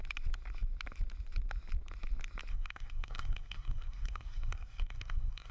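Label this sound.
footsteps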